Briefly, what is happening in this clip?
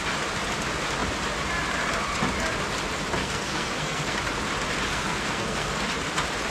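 Steady rain falling, with a few sharper drops or drips standing out now and then.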